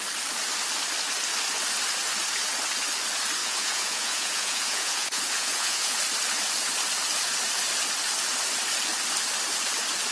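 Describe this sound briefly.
Henri Studio three-tier Renaissance fountain running: water spills over the edges of its bowls and falls into the basin below, making a steady splashing and trickling.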